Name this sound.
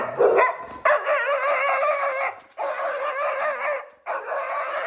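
dog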